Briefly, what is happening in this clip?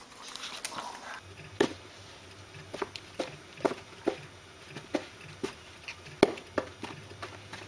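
Small Pomeranian dog panting as it plays.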